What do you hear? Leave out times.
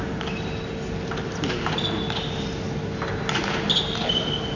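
Table tennis rally: the celluloid ball clicking off the rackets and table at an irregular pace, with short high squeaks in between.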